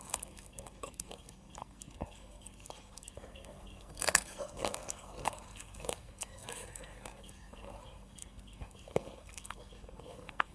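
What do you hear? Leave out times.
Close-miked eating sounds: a person biting and chewing crunchy raw field crab papaya salad (som tam pu na) with fresh vegetables.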